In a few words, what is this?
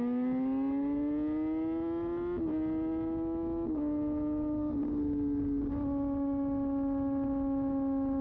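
motorcycle exhaust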